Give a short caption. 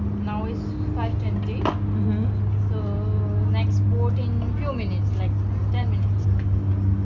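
A steady low machine hum, with a few sharp single clicks scattered through it.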